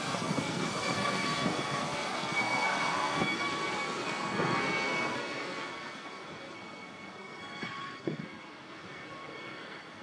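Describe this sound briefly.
Air ambulance helicopter running close by: a steady turbine whine over loud rotor and engine noise.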